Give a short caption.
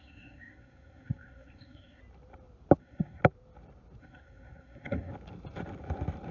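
Open-air background with a few faint bird chirps and several sharp clicks.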